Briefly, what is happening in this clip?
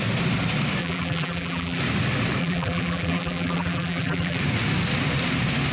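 Steady drone of an engine or motor running at an even pace, with no change in level.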